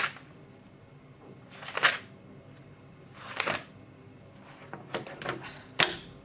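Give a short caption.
Glossy magazine pages turned by hand.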